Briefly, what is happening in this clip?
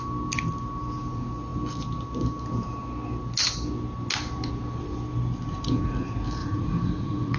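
Hard plastic clicking and tapping as a small plastic crystal topper is pressed and fitted onto the head of a Magic Mixies Mixling toy figure.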